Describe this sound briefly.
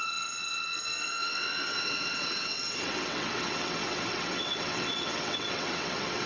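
Table saw running, cutting box joints in wooden boards held in a sliding box joint jig.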